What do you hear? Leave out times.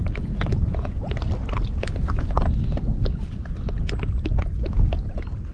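Water lapping and splashing around a float tube.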